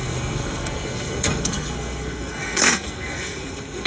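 Street ambience with a steady low traffic rumble, broken by a few sharp clicks and a louder clink about three seconds in, from steel utensils at a dosa stall.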